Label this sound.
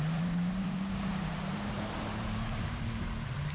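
engine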